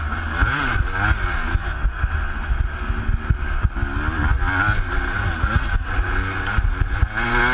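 Suzuki RM250 two-stroke motocross engine revving up and down as the bike is ridden along a dirt track, its pitch rising and falling repeatedly with the throttle.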